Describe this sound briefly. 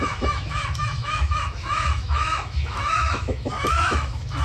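Chickens clucking.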